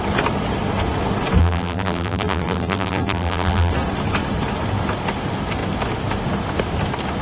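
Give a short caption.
Heavy rain falling, faint, with many small ticks of drops.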